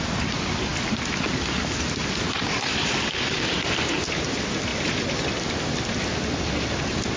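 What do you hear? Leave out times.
Split logs burning in an open-fronted wood stove, crackling with scattered sharp pops over a steady hiss.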